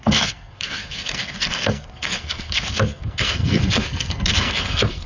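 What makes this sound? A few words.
concrete mixing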